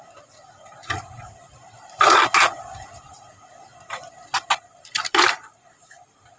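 Handling noise: a few sharp knocks and clicks, the loudest a quick double knock about two and a half seconds in and another near the end, over a faint steady hum.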